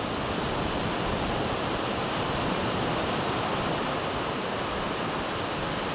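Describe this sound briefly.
Sea surf breaking and washing up a sandy beach: a steady rush of waves that swells and eases slowly, with wind rumbling on the microphone.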